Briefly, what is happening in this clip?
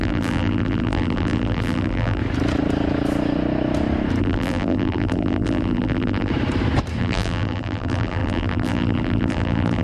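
Dirt bike engine running hard on a trail ride.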